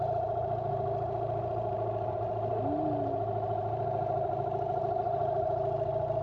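Boat's outboard motor running at a steady speed, holding an even, unchanging tone.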